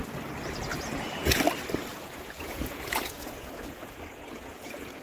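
Water lapping and gurgling against the tubes of an inflatable pontoon boat. Two sharp knocks come about one and a half seconds in and again a second and a half later.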